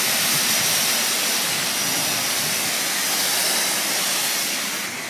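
High-pressure car wash wand spraying a jet of water, a steady loud hiss. It drops to a lower level about four and a half seconds in.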